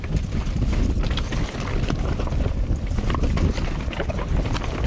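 Mountain bike clattering down a loose rocky trail: tyres crunching over stones and the bike rattling in quick, irregular knocks, under a steady rumble of wind on the microphone.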